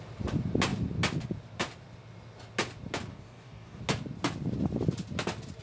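Sharp metal knocks and bangs at uneven intervals, with a low rumble under the busiest stretches, as tools work on a sheet-metal HVAC duct to free a jammed volume damper.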